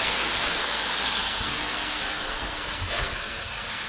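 Steady hiss of rain on a wet street, with a car's tyres swishing on the wet road as it drives off at the start. Wind buffets the microphone in low thumps.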